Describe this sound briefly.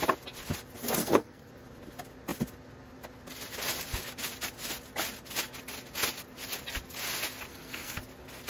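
Plastic wrap crinkling and rustling as a walking-pad treadmill is handled and unwrapped.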